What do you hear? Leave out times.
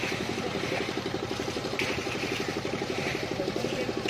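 A small engine running steadily with a fast, even pulse.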